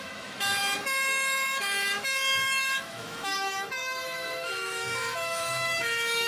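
Two-tone sirens of German fire engines, the pitch jumping back and forth between two notes, with more than one siren sounding at once. They start a moment in, after a brief silence.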